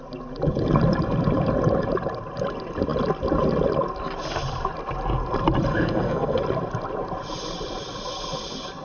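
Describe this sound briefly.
Scuba diver breathing through a regulator underwater.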